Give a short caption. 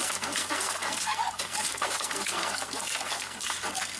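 A black Labrador puppy pawing and splashing water in a plastic paddling pool.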